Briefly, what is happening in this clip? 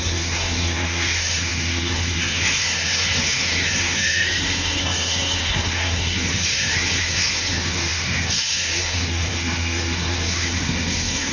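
Plastic-bottle production line running: blow-moulding machines and bottle conveyors give a loud, steady low hum with hiss.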